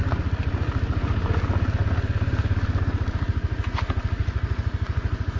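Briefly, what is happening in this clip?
Small moped engine running while it is ridden.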